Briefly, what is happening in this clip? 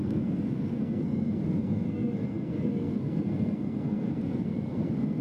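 Steady cabin noise heard from a window seat beside the wing of a Boeing 737-800 in flight: a constant low rush from its CFM56-7B turbofan engines and the airflow, with a faint steady high whine.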